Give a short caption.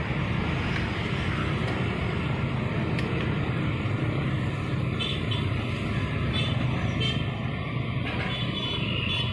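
Steady, loud road-traffic noise from a busy street, with a continuous low rumble and no distinct events.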